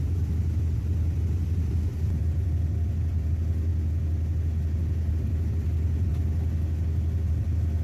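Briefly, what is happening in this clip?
Train's diesel engine running steadily, a loud low drone heard from the driving cab at the front of the train, with the rumble of the train running along the track.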